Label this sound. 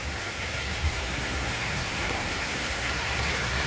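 rain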